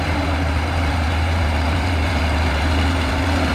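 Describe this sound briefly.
Diesel engine of a tracked forestry forwarder running under heavy load as it crawls through deep mud.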